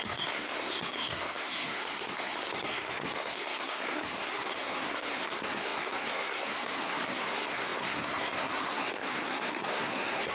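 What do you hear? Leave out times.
Steady rain falling on the rice fields and surrounding plants.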